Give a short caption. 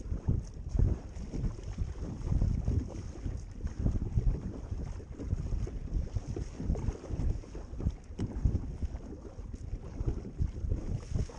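Strong wind buffeting the microphone in uneven gusts, over choppy lake water splashing against a kayak as it is paddled.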